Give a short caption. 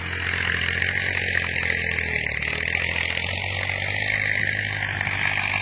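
New Holland tractor's diesel engine running under load as it pulls a plough through the soil.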